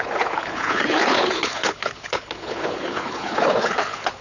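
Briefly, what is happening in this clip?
Skateboard wheels rolling in several separate passes, with many sharp clacks of the board striking the ground.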